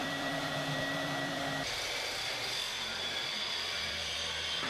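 A portable band saw running as it cuts through steel, then, abruptly about two seconds in, an angle grinder running against steel with a steady, hissing grind.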